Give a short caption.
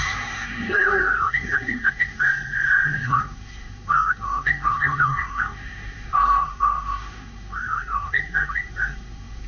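A person whistling a wandering tune in short phrases that slide up and down, broken by several brief bursts of breathy hiss.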